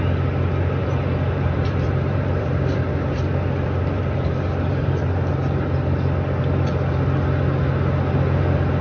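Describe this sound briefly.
Steady low rumble of river water churning below a dam.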